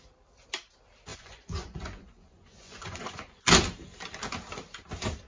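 A crinkled foil insulated box liner and plastic-wrapped meat packs being handled: scattered crinkles, rustles and light knocks, the sharpest about three and a half seconds in.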